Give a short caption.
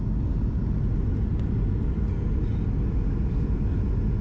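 Steady cabin noise of a Boeing 737-900ER on approach, heard from a window seat: a deep, even rumble of airflow and its CFM56-7B turbofan engines, with a faint steady hum tone above it.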